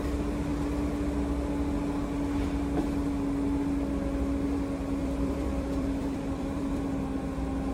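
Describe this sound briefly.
Volvo B7TL double-decker bus under way, heard from the upper deck.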